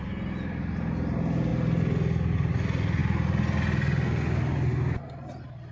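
A motor engine running steadily, swelling a little and then cutting off suddenly about four and a half seconds in.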